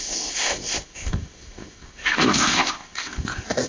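Knocks, scuffs and clatter of a person climbing up into a pickup truck's bed, with one louder bump about two and a half seconds in.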